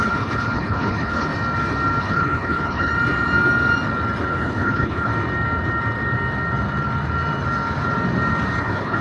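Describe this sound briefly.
Freight train of autorack cars rolling slowly past on steel wheels: a steady rumble under a continuous high-pitched metallic squeal from the running gear.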